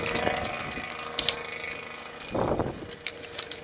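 Light rustling of movement through dry brush with scattered sharp clicks, over a faint steady hum that fades after about a second; a louder rustle comes about two and a half seconds in.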